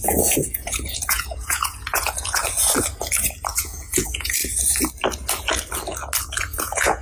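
French bulldog chewing a blueberry: a fast, irregular run of chewing clicks, several a second.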